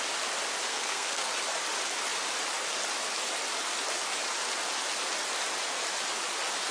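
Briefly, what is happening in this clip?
Steady rain falling, an even hiss without breaks or changes.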